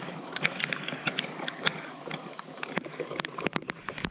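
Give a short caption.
Steady rain falling, a dense patter of many drop hits.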